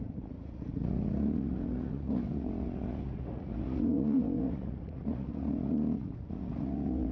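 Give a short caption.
Yamaha YZ250F four-stroke single-cylinder dirt bike engine, heard from on board, revving up and down over and over as the throttle is opened and closed on a muddy trail.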